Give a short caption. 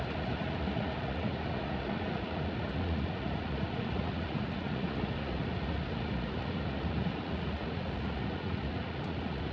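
Cabin noise of an E5 series Shinkansen running at high speed through a tunnel: a steady, dense rumble and rush of wheels and air.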